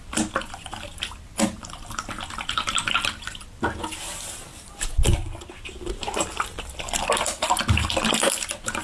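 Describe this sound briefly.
White slime squeezed, pressed and stretched by hand.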